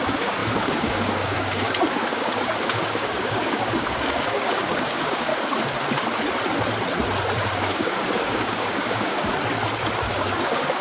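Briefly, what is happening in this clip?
Shallow rocky stream running steadily, water spilling over stones between boulders.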